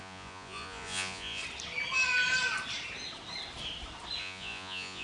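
Birds calling and chirping, with a louder call about two seconds in and a quick run of short repeated chirps near the end.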